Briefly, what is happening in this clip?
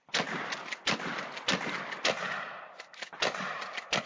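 12-gauge shotgun fire.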